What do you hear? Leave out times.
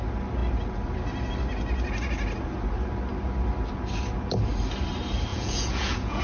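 A few light clicks and knocks of small cassette-deck parts being handled on a workbench, over a steady low hum.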